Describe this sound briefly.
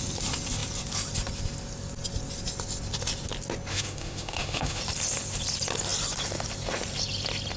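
Fresh blocks of Sports Chalk gym chalk, wetted with water, crushed and crumbled between bare hands: irregular crunches and crackles.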